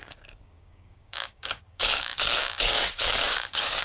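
Ryobi cordless impact wrench with a 24 mm socket hammering on an alternator's pulley nut: two short blips a little past a second in, then about two seconds of near-continuous hammering in several pulses as the nut is run off, stopping just before the end.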